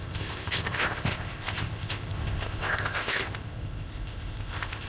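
Soft, scattered rustling and scraping of paper pages being handled, over a steady low hum.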